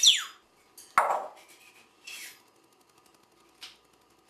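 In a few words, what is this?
broom, parrot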